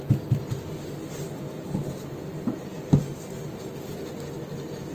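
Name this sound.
crafting handling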